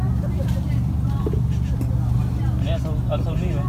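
A steady low rumble runs under faint, distant voices talking.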